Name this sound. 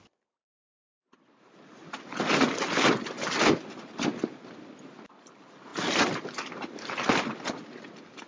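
tent flapping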